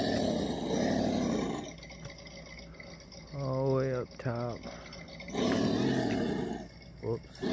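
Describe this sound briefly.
A 1/10-scale RC rock crawler's electric motor and gears whining under load as it climbs a steep dirt slope.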